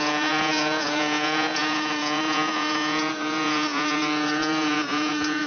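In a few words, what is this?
brush cutter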